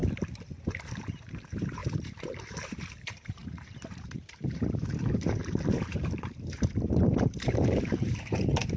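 Bare feet wading through soft mud and shallow muddy water, squelching and sloshing in irregular surges, with a plastic pipe prodding and scraping the mud.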